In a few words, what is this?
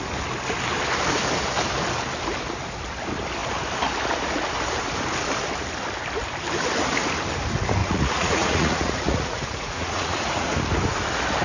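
waves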